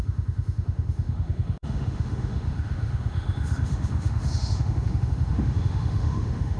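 Motorbike running while being ridden, heard from the pillion seat: a loud, fast low pulsing rumble, with street traffic around. The sound drops out for an instant about one and a half seconds in.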